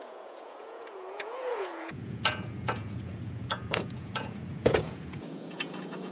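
Metal hand tools clicking against the upper ball joint's castle nut and cotter pin on a Toyota Sequoia's front suspension. From about one and a half seconds in there are a handful of sharp, irregular clicks.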